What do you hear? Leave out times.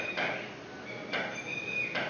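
Marker pen writing on a whiteboard.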